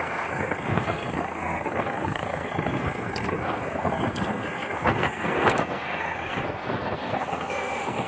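Helicopter lifting off, its turbine and rotor running loud and steady at takeoff power, with a rapid beat from the rotor blades.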